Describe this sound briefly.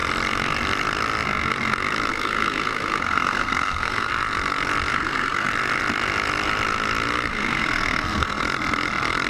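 Racing go-kart engine heard from on board the kart, running hard with a steady, loud buzzing note.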